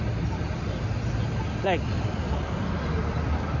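Steady low rumble of city street traffic, with cars passing.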